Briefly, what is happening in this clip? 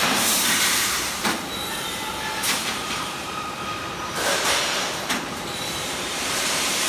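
Rebar cut-and-bend production line running.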